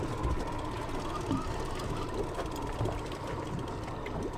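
Mercury outboard motor idling, with wind and water noise around the boat.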